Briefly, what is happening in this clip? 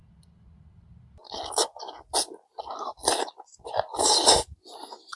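A man eating close to the microphone.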